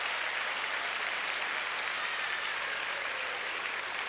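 Large theatre audience applauding, a steady dense clapping that eases slightly near the end.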